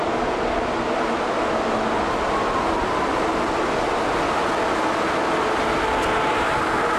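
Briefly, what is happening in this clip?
Deutsche Bahn ICE high-speed train pulling into a station platform, power car leading: a steady loud rumble of the train running in, with a few faint humming tones held through it.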